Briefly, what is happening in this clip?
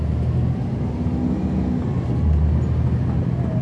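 Caterpillar C13 ACERT diesel engine of a NABI 416.15 40-foot transit bus, heard from on board while the bus is under way. Its pitch falls as the bus eases off.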